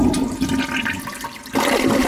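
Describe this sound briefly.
Toilet flush recorded from very close.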